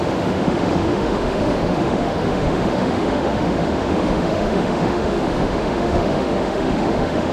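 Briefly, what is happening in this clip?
A mountain river rushing steadily over boulders and through rapids, a constant wash of water, with some wind buffeting the microphone now and then.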